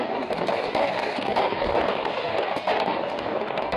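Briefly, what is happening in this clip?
Many fireworks and firecrackers going off at once: continuous crackling and popping with frequent sharp bangs and no pause.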